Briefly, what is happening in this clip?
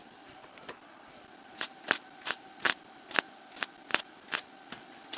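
MIG welder running .023 wire at a fixed 19 volts, making a rapid series of tack welds on 22-gauge sheet steel.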